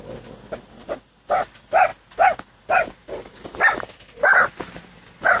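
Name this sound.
dog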